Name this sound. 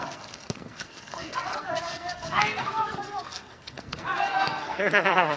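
men shouting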